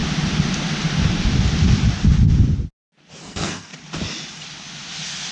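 Strong wind gusting on the microphone: a low, uneven rumble that rises and falls for about three seconds and stops abruptly. After a moment of silence comes a much quieter steady outdoor hiss with two soft knocks.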